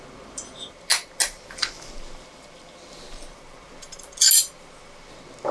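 Small plastic and metal parts of an LED projector headlight clicking and clinking as they are handled during disassembly: three quick clicks in the first half, the loudest about four and a half seconds in, and a smaller one near the end.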